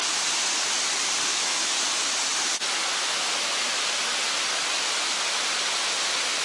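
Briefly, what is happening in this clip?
Fukuroda Falls, a broad tiered waterfall, rushing steadily with a dense, even hiss of falling water.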